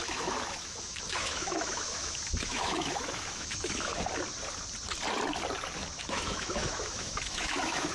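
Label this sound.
paddle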